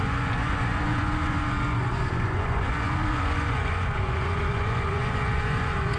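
Winged dirt-track sprint car's V8 engine at racing speed, heard from the cockpit: loud and steady, its pitch wavering with the throttle and shifting briefly a little over one and a half seconds in.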